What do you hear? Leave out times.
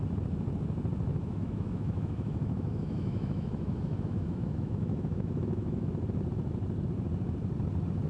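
Motorcycle engines idling in a stopped pack of sport bikes: a steady, loud low rumble.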